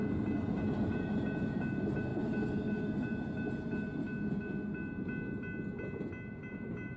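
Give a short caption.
Double-stack intermodal freight train rolling past a grade crossing, its wheels rumbling on the rails and fading as the last cars go by. Over it the crossing-signal bell rings steadily.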